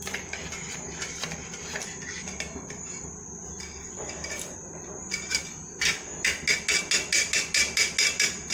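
A metal spoon stirring milk in a steel tumbler, clinking against the inside of the glass. It ticks faintly at first, then about five and a half seconds in comes a quick run of loud, ringing clinks, about six a second, lasting nearly three seconds.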